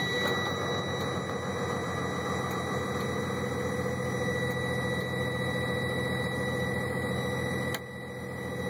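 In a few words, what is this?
truck engine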